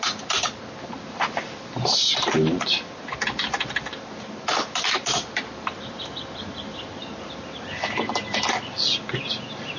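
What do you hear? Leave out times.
Typing on a computer keyboard: irregular keystrokes in short runs, with pauses between them.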